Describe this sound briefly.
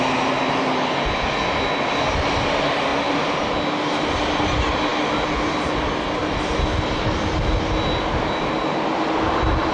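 Airliner jet engines whining steadily on an airport apron.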